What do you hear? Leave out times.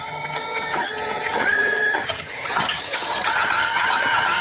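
Motorised cigarette-tube filling machine (a converted Powermatic 3 Plus) running through its automatic cycle. Its motors whine, gliding up and down in pitch.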